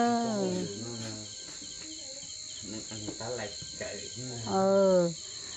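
Steady high-pitched insect chorus running throughout, with a person's drawn-out voice at the start and again briefly about five seconds in.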